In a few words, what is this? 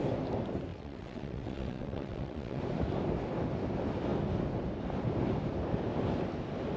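wind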